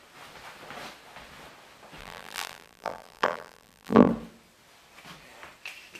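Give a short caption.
Bottle and can being handled on a kitchen worktop.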